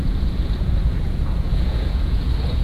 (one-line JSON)
{"title": "龍門漁港, Huxi Township - Next to the pier", "date": "2014-10-21 10:25:00", "description": "Next to the pier", "latitude": "23.56", "longitude": "119.68", "altitude": "3", "timezone": "Asia/Taipei"}